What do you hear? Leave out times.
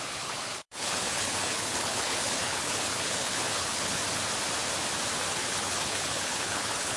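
Rushing water of a waterfall, a steady dense hiss with no lulls.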